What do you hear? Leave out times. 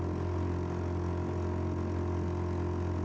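Outboard motor running steadily with the boat under way, loud and close.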